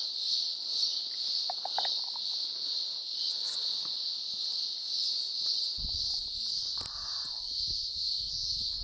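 A chorus of cicadas drones steadily at a high pitch, very noisy. A low rumble joins about five and a half seconds in.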